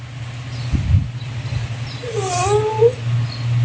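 A single short, high-pitched wavering cry about halfway in, dipping and then rising in pitch, over a steady low hum, with a dull thump about a second in.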